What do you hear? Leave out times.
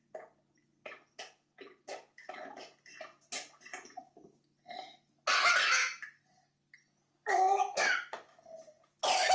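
Toddler drinking from a sippy cup with small sips and clicks.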